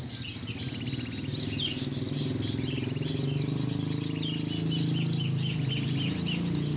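Sooty-headed bulbuls calling in a quick, repeated run of short chirps, the lure birds drawn in by MP3 playback of their own species' call. Under them runs a low hum that swells in the middle and eases off toward the end.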